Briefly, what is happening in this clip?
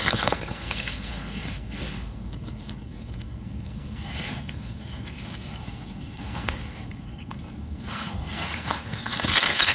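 Hands handling firecrackers as they are bundled together.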